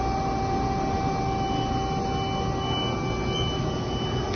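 Mori-Seiki NH 5000 DCG horizontal machining center running with a steady hum and a thin whine. The whine stops with a soft click near the end, and a fainter, higher tone comes and goes in the middle.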